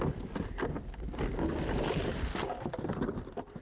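Boxes and packaged items being pulled and shifted around in a dumpster. There are several sharp knocks and clatters, then a stretch of rustling and scraping in the middle that eases off near the end.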